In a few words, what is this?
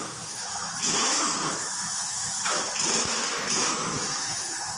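impact wrench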